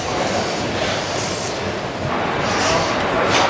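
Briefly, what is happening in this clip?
Car assembly-line noise at a wheel-fitting station: a steady machinery and air noise from the wheel manipulators and bolt-tightening tools, with a few sharp metallic knocks.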